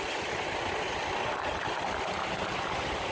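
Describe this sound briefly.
Semi truck's diesel engine running steadily at low speed.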